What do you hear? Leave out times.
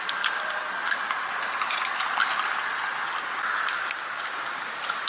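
Shiba Inu eating fast from a stainless steel bowl: irregular sharp crunches and clicks of food and teeth on the metal bowl over a steady hiss, the dog wolfing its food without chewing.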